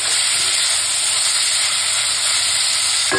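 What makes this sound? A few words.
frying vegetables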